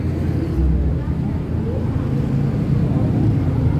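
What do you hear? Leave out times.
Street traffic: car engines running and passing.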